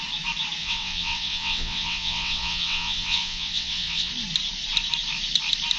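A chorus of frogs calling, a steady run of rapid, pulsing calls.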